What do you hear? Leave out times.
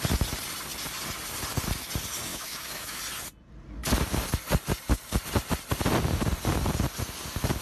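Hose-fed spray gun hissing steadily as it sprays cleaning liquid over an engine.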